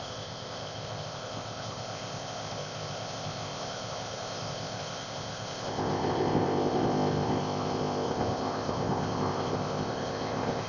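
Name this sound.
torch flame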